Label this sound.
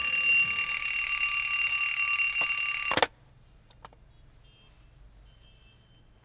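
alarm clock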